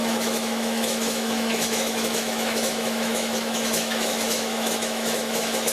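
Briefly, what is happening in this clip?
Hot-air popcorn popper running: its blower hums steadily while kernels pop in scattered sharp cracks throughout.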